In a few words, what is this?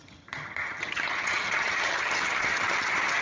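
audience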